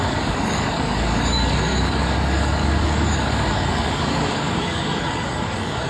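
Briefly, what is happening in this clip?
Cotton candy machine running with a steady noise as pink floss spins out of its head, over street traffic.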